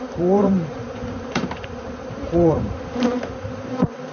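Honeybees buzzing steadily around an open hive, with wooden frames clacking as they are shifted in the hive box: a click about one and a half seconds in and a sharper knock about four seconds in.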